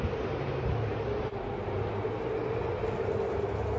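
Supercars V8 race engines on the circuit, a steady loud drone with no break.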